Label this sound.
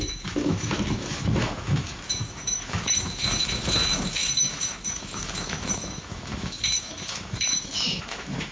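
puppy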